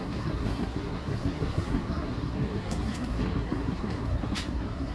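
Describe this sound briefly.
Steady low rumble of a moving passenger train car heard from inside the coach, with scattered sharp clicks of the wheels passing over rail joints.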